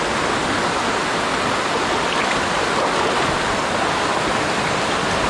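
Spring creek water flowing with a steady, even rush.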